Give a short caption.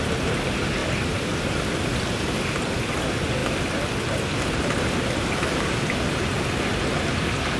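Steady hiss of hurricane rain and wind.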